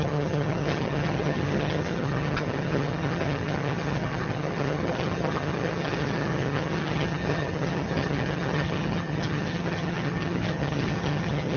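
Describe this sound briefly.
Tram running along the track, heard from the driver's cab: a steady rumble of wheels on rail with frequent clicks and knocks as the wheels pass over rail joints.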